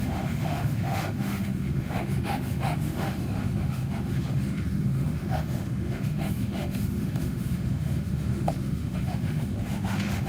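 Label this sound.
crayon on paper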